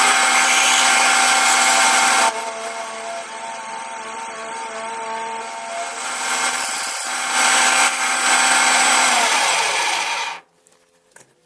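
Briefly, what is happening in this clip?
Metal lathe running with a steady whine while a twist drill bores into a spinning brass ramrod pipe blank.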